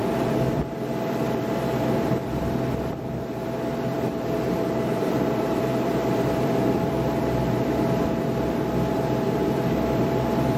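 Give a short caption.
Inboard engine of a small passenger shuttle boat running steadily under way: a constant drone and hum over the rush of water and wind.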